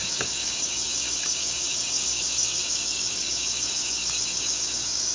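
Crickets chirping in a steady, pulsing chorus, with a couple of faint sharp clicks near the end.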